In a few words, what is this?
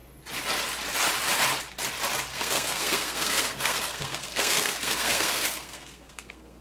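plastic bag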